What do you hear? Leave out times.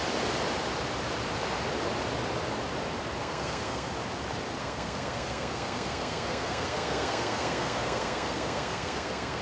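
Small waves breaking and washing up on a sandy beach.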